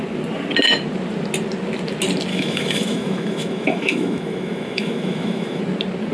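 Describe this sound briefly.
Tableware at a meal.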